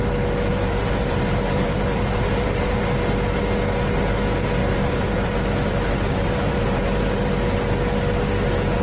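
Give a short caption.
Helicopter in cruise flight heard from inside the cabin: a steady, loud drone of rotor and turbine, with a constant hum and several thin, unchanging whines laid over it.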